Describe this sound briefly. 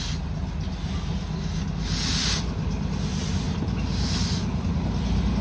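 0-6-4T Torch Lake steam locomotive working under steam.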